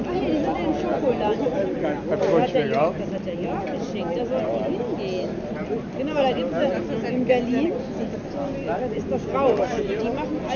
Maastricht, Pays-Bas - Librairy in a church
Boekhandel Dominicanen. A desecrated church is transformed into a vast library and in the apse, to a bar. It's rare enough (and what a decay) to highlight the sound of this kind of place. Walk in the establishment, elsewhere diehard. In 2008, the bookstore was ranked first in the ranking of the ten most beautiful bookstore in the world.